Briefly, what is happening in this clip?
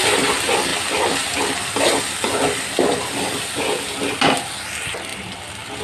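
Onions and ground spices sizzling in hot oil in an aluminium karahi, stirred and scraped over and over with a metal spatula as the masala is fried down.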